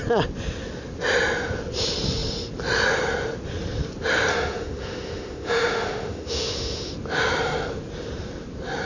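A mountain biker's heavy breathing, steady panting at about one breath a second, after the tail of a short shout at the start.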